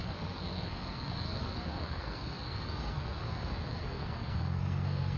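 Propel Cloud Rider toy quadcopter's small motors and propellers running in flight: a steady high whine that wavers in pitch as the throttle changes, over a low hum that grows louder again about four and a half seconds in.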